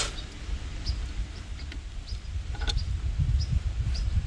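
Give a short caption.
Gloved hands handling the idle-speed cable at a diesel injection pump.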